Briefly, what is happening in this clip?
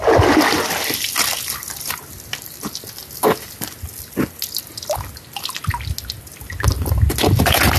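A wire keepnet basket of caught rudd being lifted out of the water.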